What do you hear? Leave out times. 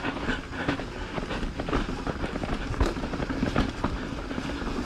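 Mountain bike rolling fast down a rough dirt trail: continuous tyre noise on dirt and rattling of the bike over bumps.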